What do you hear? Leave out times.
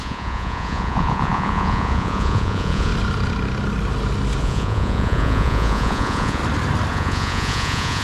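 Road traffic.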